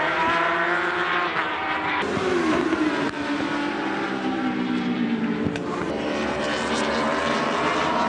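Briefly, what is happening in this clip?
Superbike racing motorcycles passing in a pack, several engines revving at once, their pitch repeatedly falling and rising.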